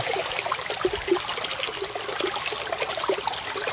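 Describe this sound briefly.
Rainwater running fast out of the forest into the river, a steady rushing trickle.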